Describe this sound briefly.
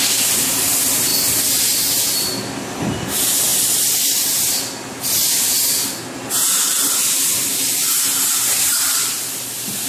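Steady loud hiss over a steady low hum of running machinery.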